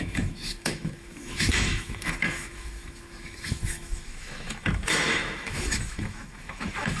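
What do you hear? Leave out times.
Renault Megane 2's plastic wiper cowl panel and trim being worked by hand: irregular rubbing and scraping of plastic, with scattered sharp knocks and clicks as the panel and its clips are pushed and pulled.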